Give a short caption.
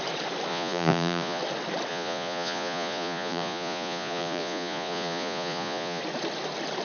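Creek water flowing steadily.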